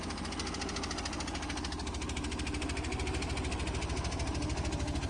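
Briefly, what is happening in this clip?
Single-cylinder diesel engine of a công nông farm truck running with a steady, rapid chugging beat while it pulls a trailer loaded with cassava through deep ruts.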